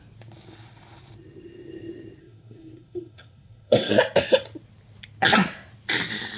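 A toddler coughing after gulping a drink from a glass: a quick cluster of coughs about four seconds in, then two more single coughs.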